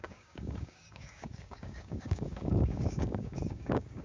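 Rubbing, clicks and low thumps of a phone being carried by hand while its holder walks: scattered knocks at first, then louder rumbling handling noise from about halfway through.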